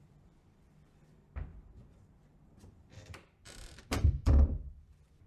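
Interior door being opened with its metal lever handle: two loud sharp thuds of the latch and door, a little past midway, with a softer thump earlier and some rustling around them.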